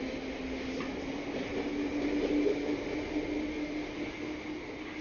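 Bakerloo line 1972 Stock tube train pulling out and accelerating away, its motors whining with a slowly rising pitch over the rumble of the wheels. The sound fades toward the end as the train moves off.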